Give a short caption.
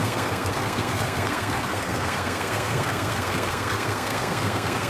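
Steady sound of a flowing stream: an even rush of running water that does not change in level.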